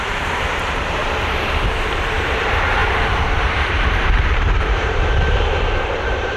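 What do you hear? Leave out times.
Boeing 747-400's four Pratt & Whitney PW4056 turbofans at takeoff power during the takeoff roll: a loud, steady jet roar with a deep rumble.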